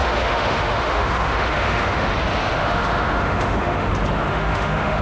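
Steady rushing rumble of aircraft engine noise carrying across the airfield, with a faint low hum joining about three seconds in.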